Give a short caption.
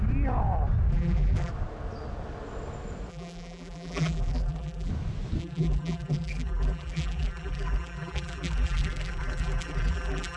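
Heavy wind rumble on the microphone of a moving recumbent trike.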